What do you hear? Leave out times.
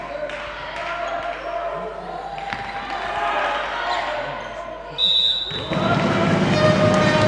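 Handball game sounds echoing in a sports hall: the ball bouncing and slapping on the wooden floor, with players' and spectators' voices.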